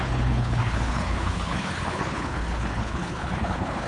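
Street traffic: a steady rumble of passing cars, loudest about half a second in.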